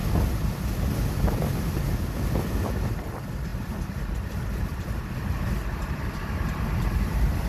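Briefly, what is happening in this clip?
Steady road and engine rumble heard inside the cabin of a car cruising on a highway.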